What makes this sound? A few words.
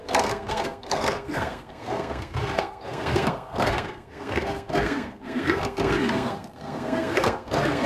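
English wheel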